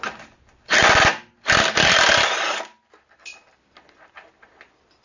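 Ryobi cordless impact driver running in two bursts as it backs out the bolts of a Ford Model T engine's pan: a short burst about half a second in, then a longer one just after. A few faint metal clicks follow.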